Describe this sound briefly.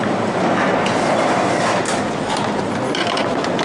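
Scattered sharp clicks and knocks of plastic motorcycle fairing panels being handled and fitted, over a steady hiss of factory background noise.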